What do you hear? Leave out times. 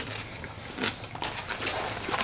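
Two people chewing bites of Subway sandwiches: faint, scattered crunches of bread and wet mouth clicks.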